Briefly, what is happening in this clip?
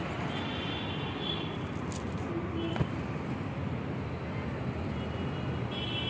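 Steady city road traffic noise.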